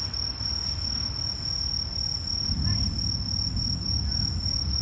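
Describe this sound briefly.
Night insects chirring in one continuous high-pitched trill, with a low rumble underneath that swells several times.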